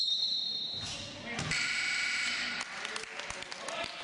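Referee's whistle blown in one steady shrill blast of about a second, stopping play on a shot. A second, warbling high sound follows about halfway through, then a few short knocks of ball bounces amid voices in the gym.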